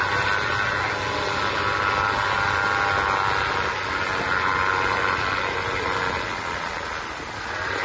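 Paramotor's Moster 185 single-cylinder two-stroke engine and propeller buzzing steadily overhead as it flies past, fading briefly near the end and then coming back up.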